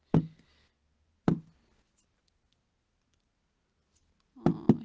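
Sharp knocks and clicks of cosmetic containers and packaging being handled and set down on a table. There are a few single knocks near the start, a quiet stretch, then a quick run of clicks and knocks near the end.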